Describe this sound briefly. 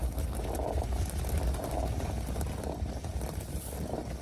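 Two-piece stone hand mill grinding dried corn kernels.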